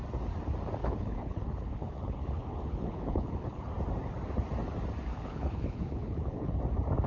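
Wind buffeting the microphone over the steady wash of surf breaking on a sandy shore.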